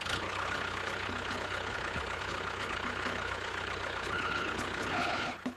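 An engine idling steadily with a fine, even pulse, cutting off abruptly near the end.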